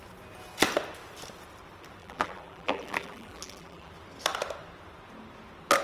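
Hard plastic parts of a Pikmi Pop toy container clicking and knocking together as it is pulled apart and handled: about seven sharp clicks, loudest about half a second in and near the end.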